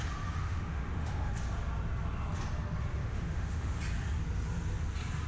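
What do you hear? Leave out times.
Ice rink sound during a youth hockey game: a steady low rumble with scattered sharp clicks and knocks of sticks, puck and skates on the ice.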